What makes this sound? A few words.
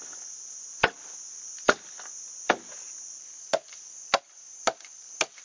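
saw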